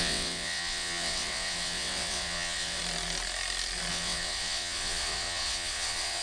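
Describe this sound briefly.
Sharp metal clicks and taps as an electric ratchet is worked onto an exhaust manifold nut.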